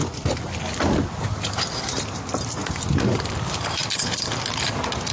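Small metal objects jingling and clinking, broken by a few dull thumps about a second, a second and a half and three seconds in.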